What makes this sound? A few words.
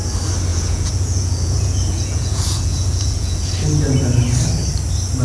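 chalk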